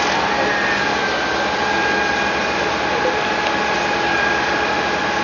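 Construction machinery running steadily at the pile-driving rig: a constant drone with a steady high whine, and no hammer blows.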